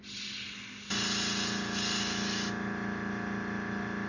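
Airbrush hissing as it sprays primer onto a scale-model propeller, the hiss stopping a little past halfway. About a second in, the air compressor's motor starts and runs with a steady hum.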